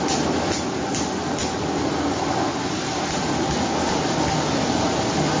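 Water from a wall tap pouring steadily into a plastic tub of clothes, with a few brief swishes as garments are dropped into the tub.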